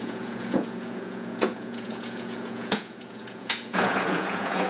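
Four sharp knocks or clicks spaced about a second apart over a steady low hum, then a dense wash of noise from about four seconds in.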